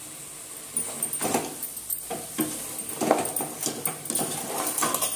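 Perforated metal ladle stirring and scraping mutton pieces and spice masala around an aluminium pot, in irregular strokes about once a second, over a faint frying sizzle. The masala is being sautéed with the meat until its raw smell cooks off, before water is added.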